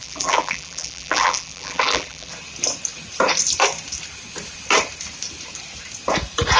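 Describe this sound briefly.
Steel ladle stirring cashews and raisins frying in ghee in a non-stick pan.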